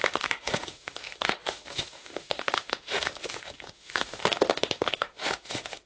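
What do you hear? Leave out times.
Hardened plaster-clay shell on a soft clay donut cracking and crunching as hands squeeze it.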